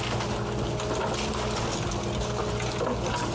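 40,000-pound excavator's diesel engine running steadily under load as the bucket pushes a wood-framed wall over, with wood and debris cracking and clattering down and a louder crash about two and a half seconds in.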